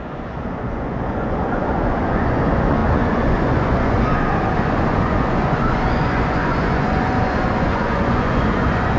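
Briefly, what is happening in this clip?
Indoor water park din: a loud, steady roar of water and echoing crowd noise in a large enclosed hall.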